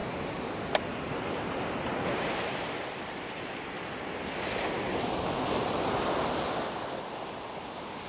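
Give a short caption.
Ocean surf breaking and washing up the beach.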